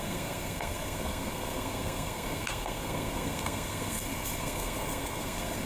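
Computer mouse clicking: a single click about a second in and a quick double click a little under three seconds in, with a few fainter ticks later, over a steady faint hiss.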